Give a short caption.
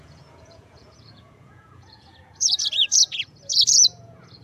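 Yellow-fronted canary singing.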